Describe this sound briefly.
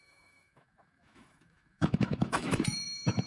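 Rifle gunfire on a firing range.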